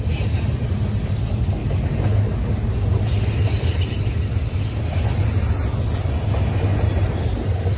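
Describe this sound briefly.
Double-stack intermodal well cars rolling past close by.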